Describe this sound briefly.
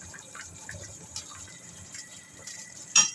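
Metal ladle stirring and scooping chicken-vegetable soup in a hammered metal saucepan, the broth sloshing quietly.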